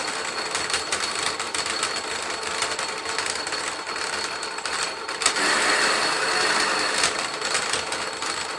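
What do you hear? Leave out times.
Electric willow-rod splitting machine running steadily with a constant high whine, as willow rods are fed through one after another and split lengthwise into three or four strips.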